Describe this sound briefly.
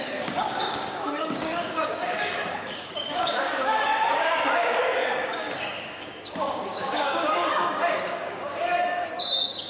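A basketball being dribbled and bouncing on the court in a large sports hall, with short sharp knocks. Players and coaches shout and call out across the court throughout.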